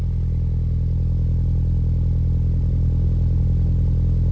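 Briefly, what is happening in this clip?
2021 Ford Bronco engine idling steadily just after start-up, heard at the tailpipe of a newly fitted MBRP 3-inch stainless steel cat-back exhaust. The exhaust note is loud and even, with no revving.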